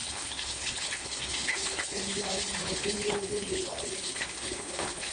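Eggplant slices frying in hot oil: a steady sizzle dotted with small pops and crackles.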